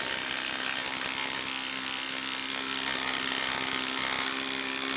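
Makita brushless cordless impact driver hammering steadily under load as it drives a 4-inch lag screw into a log round.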